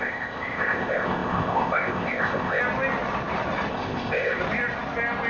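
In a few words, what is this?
steam whistle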